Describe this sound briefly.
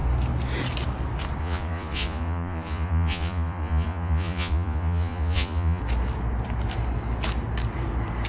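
Steady high-pitched drone of insects in the woods, with the regular taps of footsteps on a paved path.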